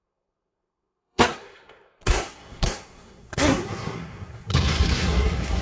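Recorded gunshot, firecracker, fireworks and explosion samples played back one after another. After a short silence comes a single sharp bang, then three more sudden bangs over the next two seconds, each trailing off. About three-quarters of the way through, a longer sustained explosion begins and carries on past the end.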